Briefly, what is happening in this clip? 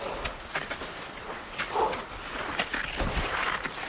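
Skis sliding and scraping over snow.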